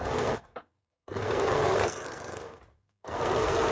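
Electric sewing machine stitching a dart through blouse fabric, running in three short bursts with silent breaks between them.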